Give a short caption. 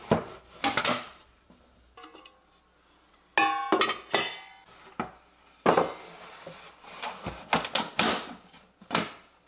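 Plastic and glass food-storage containers and other kitchen items clattering and knocking as they are picked up, stacked and set down in a cabinet, in irregular bursts.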